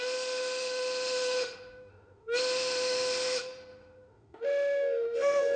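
Steam locomotive whistle blown twice, one steady note over heavy steam hiss: a blast of about a second and a half, then a shorter one. About four and a half seconds in, a different whistle starts, two close notes sounding together, with a brief falling tone.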